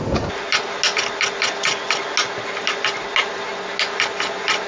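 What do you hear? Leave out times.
Kitchen knife chopping crayfish tail meat into small chunks on a wooden chopping board.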